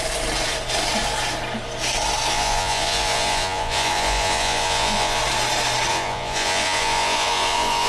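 Green Star twin-gear juicer crushing carrots as a wooden plunger forces them down the chute: a steady motor hum under a rasping grind that eases off briefly a few times.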